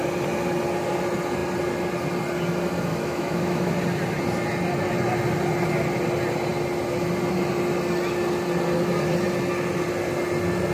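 Steady mechanical drone with a constant hum at one pitch, from a running machine such as a blower or motor.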